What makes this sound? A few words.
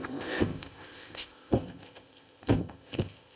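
circular saw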